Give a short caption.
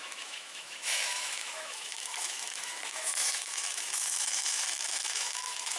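Charcoal-grilled pig jaw sizzling and hissing as sauce is brushed onto the hot meat.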